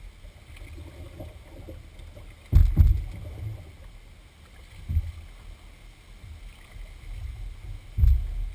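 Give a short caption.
Canoe being paddled through floodwater.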